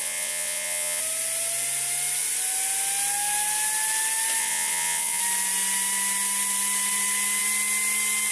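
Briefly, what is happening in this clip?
Homemade compressed-air rotary engine, built from copper pipe and electric-motor parts and run at 40 psi.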